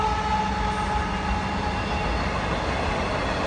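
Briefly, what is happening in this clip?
Freight train of autorack cars rolling past close by.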